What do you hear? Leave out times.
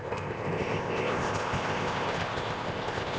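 Lionel O-gauge electric toy trains running on tubular three-rail steel track: a steady whirr of motors and gears with the rolling rattle of wheels on the rails. Among them is a postwar Lionel 623 NW2 switcher, serviced with new motor brushes and collector rollers and freshly lubricated gears, running smoothly.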